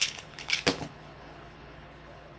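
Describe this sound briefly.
Plastic speedcube being turned fast by hand: quick runs of clicking turns broken by short pauses.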